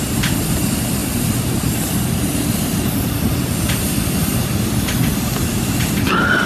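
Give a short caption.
Breath blown steadily through a long thin squeeze-bottle tube to push wet alcohol ink across photo paper, a continuous airy hiss.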